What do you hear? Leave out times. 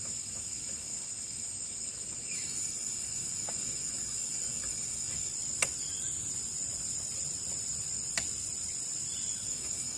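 Steady high-pitched chirring of insects in the surrounding grass and trees, one layer pulsing on and off over a constant one. A few sharp clicks and taps cut through it as parts of the outboard motor are handled.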